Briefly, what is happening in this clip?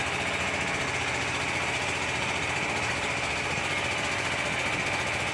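A small boat's engine running steadily under way, with a fast, even chugging beat, heard from on board.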